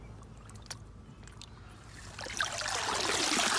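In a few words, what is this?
pool vacuum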